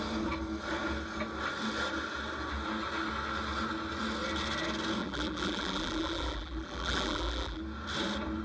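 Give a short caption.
Demolition derby truck's engine running loudly through open upright exhaust stacks, its pitch shifting up and down as it is driven, with a few sharp knocks heard from inside the cab.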